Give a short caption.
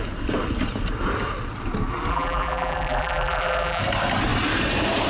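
Traxxas TRX-4 Defender RC crawler's electric motor and gears running, with short rises and falls in pitch as it is throttled, and wind noise on the microphone.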